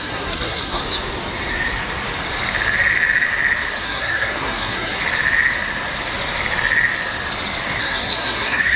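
Insect- and frog-like jungle soundscape: a steady high drone with chirping calls that swell and fade every second or two, and a quick run of clicking chirps about half a second in and again near the end.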